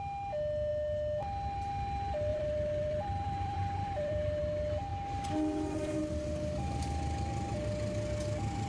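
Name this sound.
crossing alarm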